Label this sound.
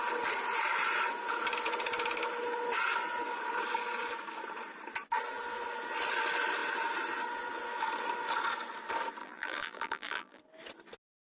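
drill press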